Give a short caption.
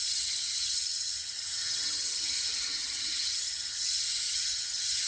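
Tornador air-powered cleaning gun blasting compressed air and cleaning solution into car carpet: a loud, steady hiss.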